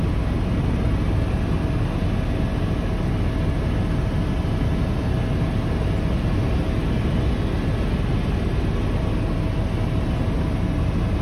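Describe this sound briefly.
Helicopter engine and rotor noise heard from inside the cabin in flight: a loud, steady low rumble with a faint steady whine above it.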